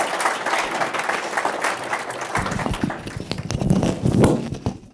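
Audience applauding with a dense patter of claps. About two and a half seconds in, rustling and knocks close to the microphone take over, with one sharp loud knock near the end before the sound cuts off suddenly.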